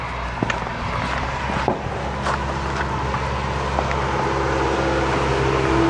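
Puppies' paws scampering on loose gravel, a scatter of light clicks with one sharper click about one and a half seconds in, over a steady low rumble that swells toward the end.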